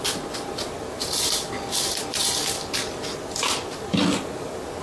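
Hands handling a freshly taken hoya cutting and trimming its stem shorter with pruning clippers: a run of short rustles and sharp clicks, with a soft thump about four seconds in.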